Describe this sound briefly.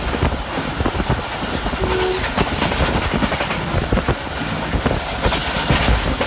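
Passenger train coach running at speed, heard from its window: a steady rush of wind and rolling noise. Over it runs the rapid clickety-clack of the wheels over the rail joints.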